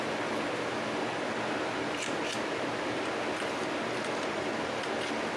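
Steady background hiss, with a few small faint clicks from about one and a half seconds in as a screw and fingers work at the end of a sewing machine motor's housing.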